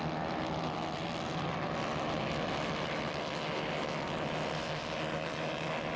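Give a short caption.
A pack of 150 cc dirt-track racing karts running together, their small engines buzzing in a steady drone of several overlapping pitches that rise and fall as the drivers accelerate and lift off.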